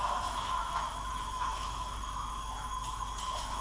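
Steady background hiss with a faint hum, plus a few faint clicks, about three across the few seconds.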